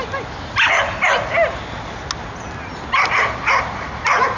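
A dog barking in three quick runs of two or three barks each, about eight barks in all.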